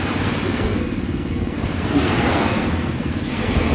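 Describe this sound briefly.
Small sea waves washing onto a rocky shore.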